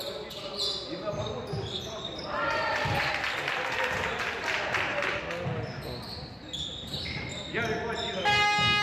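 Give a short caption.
A basketball bouncing on a wooden gym court amid players' movement, with reverberation from a large hall.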